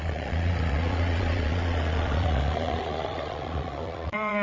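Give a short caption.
A farm tractor's engine runs steadily while its front-end loader lifts silage over a feed wagon.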